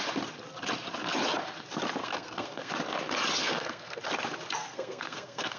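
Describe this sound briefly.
Trading-card packaging being torn open and handled by hand: a string of short rustling, crinkling and tearing swishes.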